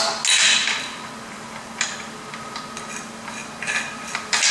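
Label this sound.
angle grinder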